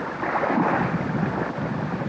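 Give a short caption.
Beach ambience.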